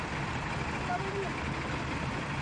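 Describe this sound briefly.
Several rental go-kart engines idling together on the starting grid, a steady drone, with indistinct voices over it.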